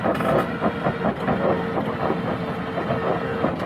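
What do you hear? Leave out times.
Electric vehicle winch running under load, a whirring motor with a fast, even rattle, as it pulls a rolled-over SUV back upright.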